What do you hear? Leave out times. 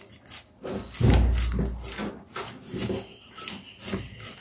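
Hilsa fish being scaled against the blade of a boti: a series of short, irregular rasping scrapes as the scales are scraped off.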